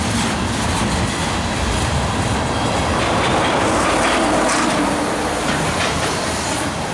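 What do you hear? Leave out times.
A freight train's green high-side gondola cars rolling steadily past at trackside, steel wheels rumbling on the rails.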